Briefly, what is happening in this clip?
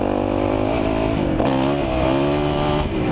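Dirt bike engine running under way on a trail, its revs rising and falling again and again with the throttle.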